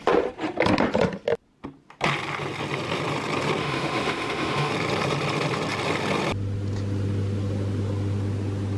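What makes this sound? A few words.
food processor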